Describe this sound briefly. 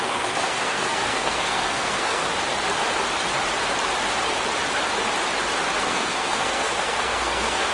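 Shallow rocky river rushing over stones and around mossy boulders: a steady, even rush of water that swells a little for a moment late on.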